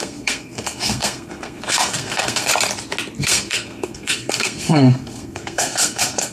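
Hands handling a plastic VTech Rhyme and Discover toy book and its packaging: irregular sharp clicks and crackles, with one loud click about three seconds in. The toy itself gives no sound, probably because it has no batteries in it yet.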